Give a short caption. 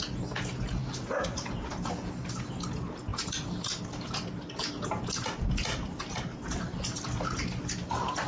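Close-up eating sounds of people eating biryani with their hands: wet chewing, lip smacking and mouth clicks scattered throughout, over a low steady hum.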